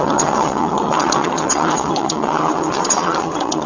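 Steady wind and road noise on a police body-camera microphone, with scattered light clicks and crunches of footsteps on the gravel road shoulder.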